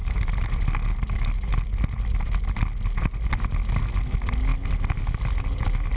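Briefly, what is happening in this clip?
Off-road 4x4 engine revving up and down as the vehicle is driven hard over a rough trail, under a heavy low rumble of buffeting and jolting picked up by the camera on the hood.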